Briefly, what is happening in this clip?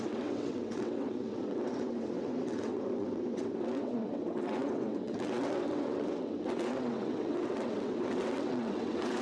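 Several race motorcycle engines running together, their pitch rising and falling again and again as they are revved, with frequent short sharp cracks.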